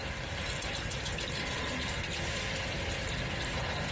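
Ready-mixed emulsion coolant being poured from a bucket into a chain link fence machine's tank: a steady splashing fill.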